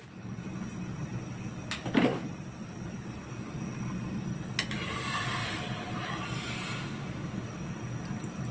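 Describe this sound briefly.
Steady low rush of a gas stove burner heating a large aluminium pot of sugar water.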